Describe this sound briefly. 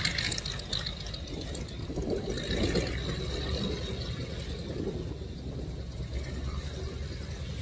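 Boeing Stearman biplane's radial engine running at low power as the plane taxis on grass.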